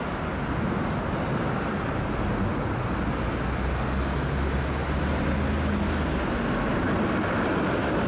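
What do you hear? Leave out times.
City street traffic: car and bus engines running and trams rolling past on their rails, a steady mix of engine and wheel noise.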